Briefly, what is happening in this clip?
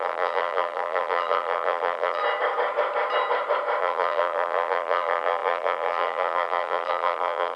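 Two long blasts of a model steam-locomotive whistle sound on an HO-scale train, a chord of several steady tones.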